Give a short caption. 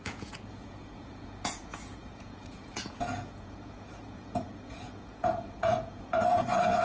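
Chopped onion, bell pepper and zucchini sizzling in hot olive oil in a nonstick frying pan as they are stir-fried, with a utensil knocking and scraping the pan. Before the vegetables go in, there are only scattered sharp clicks and knocks.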